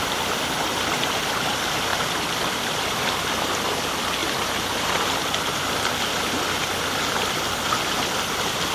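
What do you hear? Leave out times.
Small shallow stream flowing steadily, a constant even rush of running water.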